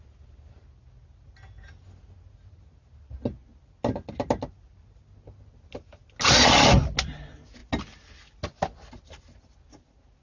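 Cordless drill run once in a short burst of under a second against a wooden floor beam overhead, with scattered knocks and clicks of handling tools and hardware before and after.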